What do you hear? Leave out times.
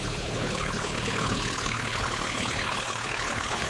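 Cargo boat's engine running hard as the boat pushes upstream through a sluice gate against a strong current, growing louder as the boat draws close and passes. Water rushes and churns around the hull.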